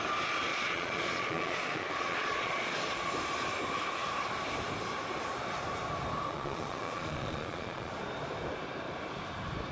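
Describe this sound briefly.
Embraer E170 regional jet taxiing on its two turbofan engines at low thrust: a steady jet whine with several high tones over a broad rush.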